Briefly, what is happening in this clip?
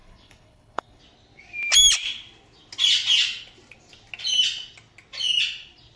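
Indian ringneck parakeets calling.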